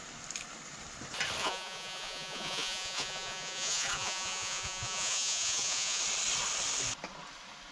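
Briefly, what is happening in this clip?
Food sizzling as it fries in hot oil in a pan, with a few sharp clicks of a spoon against the pan.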